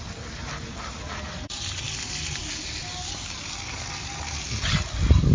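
Steady hiss of water spraying from a garden hose or sprinkler onto a lawn, with a few heavy, irregular thuds near the end.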